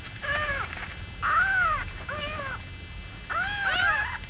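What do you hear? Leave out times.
Singapura kittens mewing over and over.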